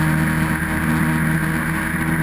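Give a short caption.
Austin Seven single-seater racing car's four-cylinder engine running hard under load, heard from onboard the car.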